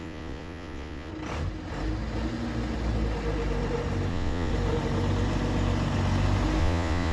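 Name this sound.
bus engine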